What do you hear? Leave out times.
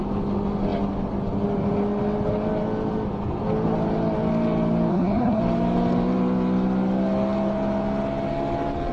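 Honda Civic sedan's four-cylinder engine heard from inside the cabin, pulling hard at high revs around a track. Its pitch holds steady for long stretches and drops and climbs again a few times as the driver shifts and brakes.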